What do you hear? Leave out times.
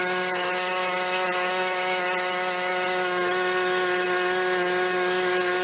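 O.S. 49-PI single-rotor Wankel model engine, the later type with peripheral intake and exhaust ports, running at a steady high speed and turning a propeller. A loud, even buzz holding one pitch.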